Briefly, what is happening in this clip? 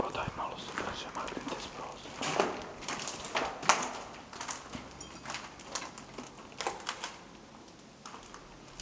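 Footsteps and scuffing on a debris-strewn corridor floor: irregular knocks, crunches and scrapes.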